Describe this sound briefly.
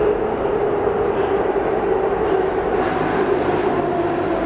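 Ev3 metro train braking into the station, with a loud running noise and a whine that falls steadily in pitch as it slows.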